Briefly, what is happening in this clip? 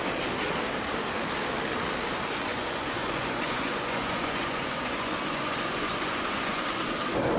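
LEGO train hauling a long string of loaded flatcars over plastic LEGO track: a steady clatter and hiss of many plastic wheels rolling, with a faint high motor whine.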